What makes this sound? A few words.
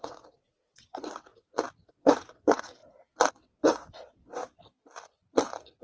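ice chewing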